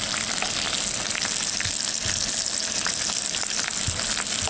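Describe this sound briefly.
Whole trout pan-searing in garlic basil butter in a nonstick skillet, sizzling steadily with many small pops and crackles. The butter is on fairly high heat.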